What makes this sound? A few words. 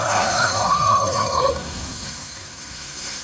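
rooster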